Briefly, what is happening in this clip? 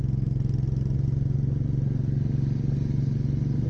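Two-stage snowblower engine running steadily under load, a constant low hum with a hiss above it.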